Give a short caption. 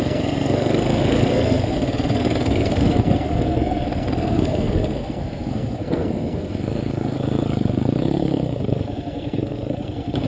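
Kawasaki KLR650's single-cylinder four-stroke engine running on a dirt trail, heard from a camera mounted on the bike, its revs rising and falling.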